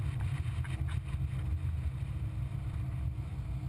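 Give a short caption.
Rigid inflatable boat under way: its outboard engine running steadily with the rush of water along the hull, heard as a muffled low rumble through the camera's waterproof housing.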